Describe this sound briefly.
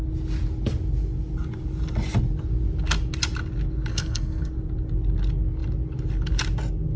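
Irregular light clicks and taps of a hard plastic toy remote-control car being handled, its front wheel turned by hand, over a faint steady hum.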